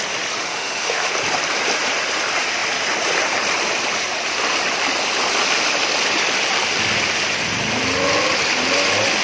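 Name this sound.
floodwater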